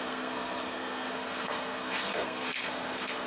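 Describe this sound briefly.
A steady electrical hum.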